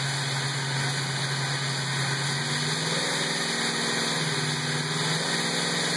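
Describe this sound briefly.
1450-horsepower Chevrolet Chevelle's engine idling on a chassis dyno.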